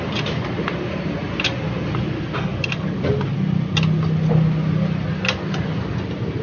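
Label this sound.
spanner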